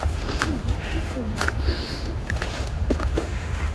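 Footsteps and scattered small snaps in riverside undergrowth, with faint voices in the background and a low rumble underneath.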